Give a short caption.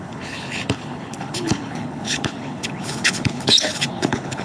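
Basketball dribbled on an outdoor hard court.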